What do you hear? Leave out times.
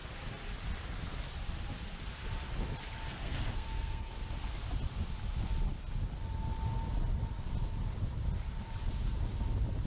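Wind buffeting the microphone and water rushing past the hulls of an F18 catamaran sailing fast under gennaker.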